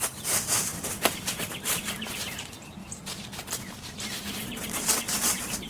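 Camouflage tent fabric rustling and flapping in short bursts as the tent is lifted, shaken out and spread, with dry leaf litter crackling underfoot. There is a sharp tick about a second in and a quieter spell midway.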